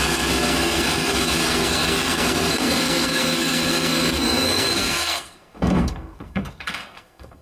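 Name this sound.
drill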